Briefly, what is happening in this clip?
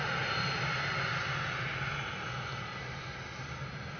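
Twin Pratt & Whitney Canada JT15D turbofan engines of a Cessna Citation II/SP business jet running on the ground: a steady whine and rush with thin high tones on top.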